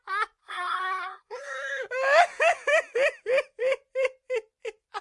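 A high-pitched voice making quick repeated syllables, about three a second, broken by two held wailing notes, then dying away.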